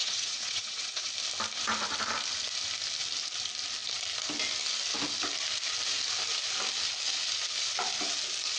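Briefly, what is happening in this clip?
Sliced onions frying in hot oil in a nonstick pot: a steady sizzle, with irregular scrapes and taps as a spatula stirs them.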